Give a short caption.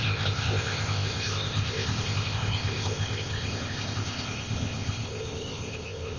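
Tractor engine running steadily with a low drone, gradually getting quieter.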